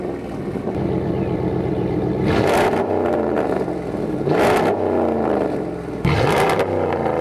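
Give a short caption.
Dodge Ram 1500's 5.7-litre HEMI V8 heard at the tailpipes through a straight-through muffler-delete exhaust.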